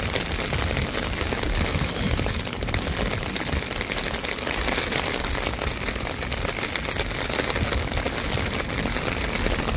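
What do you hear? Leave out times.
Steady rain, with wind buffeting the microphone in uneven low gusts.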